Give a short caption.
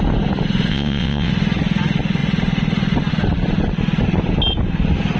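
Motorcycle engines running steadily on the move, a continuous low, pulsing engine note.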